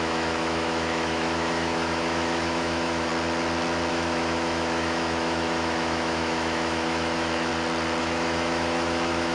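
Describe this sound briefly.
A paramotor's engine and propeller running steadily in flight, an even drone that holds its pitch throughout.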